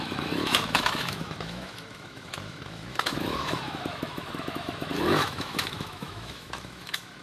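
Trials motorcycle engine running with short rising revs as the bike is hopped up a rock step, with several sharp knocks of the bike against the rock.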